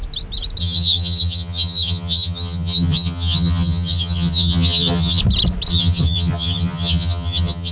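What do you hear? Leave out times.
Day-old chicks peeping.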